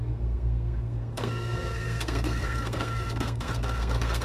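IBM point-of-sale receipt printer printing a long customer receipt. It starts about one and a half seconds in as a steady mechanical whirr with a thin whine and rapid clicking, and ends near the end with a sharp click. A steady low hum runs underneath.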